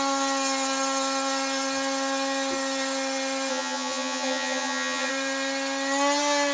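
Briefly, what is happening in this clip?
Dremel Trio rotary tool spinning up and running with a steady high whine as its spiral bit cuts through a weathered wooden board.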